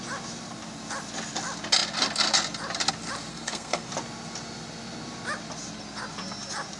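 Tractor engine running steadily under a hydraulic forestry crane at work, with a burst of wooden knocks and clatter about one and a half to two and a half seconds in as the grapple grabs logs from the pile.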